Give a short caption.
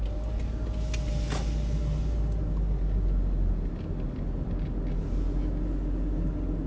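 Car cabin noise while driving.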